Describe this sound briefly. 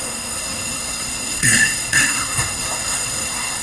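Forks clinking against a plate while twirling spaghetti.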